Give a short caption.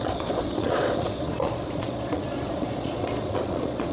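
A person eating noodles with chopsticks: wet slurps and chewing, with a few sharp clicks from chopsticks against a steel tray.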